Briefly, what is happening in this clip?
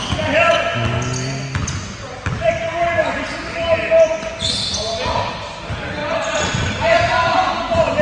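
Basketball game sounds in a large gym: the ball bouncing on the hardwood floor as players dribble, with indistinct voices calling out across the court.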